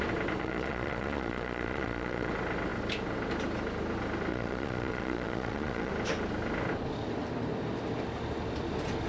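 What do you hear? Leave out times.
Large bus's diesel engine running under way, heard from inside the passenger cabin, its low drone rising and falling with the throttle.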